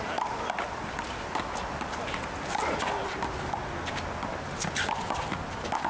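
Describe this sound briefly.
A small rubber handball being slapped by hand and smacking off the concrete wall and court: sharp hits at irregular intervals, with voices of players and onlookers underneath.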